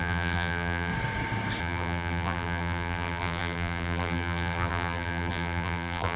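Steady machine hum with several constant tones, over the low bubbling and hiss of tulumba dough frying in a large pan of oil as a ladle stirs; one sharp knock near the end.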